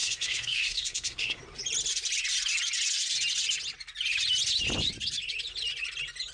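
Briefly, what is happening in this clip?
A flock of budgerigars chattering and chirping continuously: a dense, high-pitched warble of many birds at once, with a few brief lulls.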